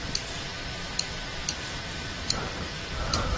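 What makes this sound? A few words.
computer mouse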